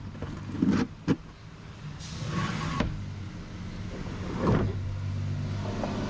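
Knocks and a sliding scrape as gear is packed into a plywood slide-out drawer in a pickup bed and the drawer is pushed in. A louder thump comes about four and a half seconds in, all over a steady low hum.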